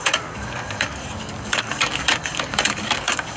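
A string of short, sharp clicks or taps, a few at first and then coming faster, about three or four a second, from about one and a half seconds in, over a low steady rumble.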